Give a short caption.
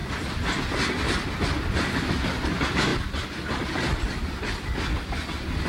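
Freight train of coal hopper cars rolling past close by: a steady rumble from the wheels and trucks, with repeated clacks as the wheels cross rail joints.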